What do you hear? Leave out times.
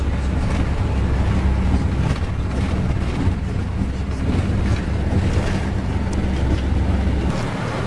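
Tour bus running along a town street, heard from inside the cabin.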